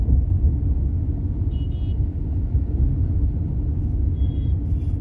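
Steady low rumble of a moving vehicle's engine and tyres on the road, heard from on board. Faint short high beeps sound twice, about two seconds in and again near the end.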